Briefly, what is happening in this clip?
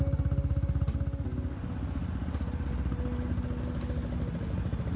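Yamaha 125 cc single-cylinder four-stroke scooter engine idling through an aftermarket muffler, cold after sitting unused in near-freezing weather.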